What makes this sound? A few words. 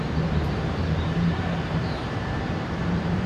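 traffic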